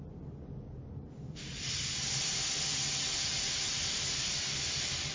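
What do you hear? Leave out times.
Airbrush spraying paint: two brief puffs of hiss.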